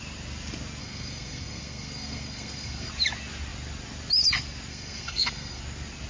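Young macaque making short, high-pitched squeaks, each sliding sharply down in pitch: a falling cry at the start, then three squeaks about a second apart in the second half, the middle one loudest. A steady low rumble runs underneath.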